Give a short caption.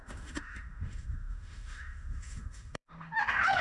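Domestic turkey gobbling.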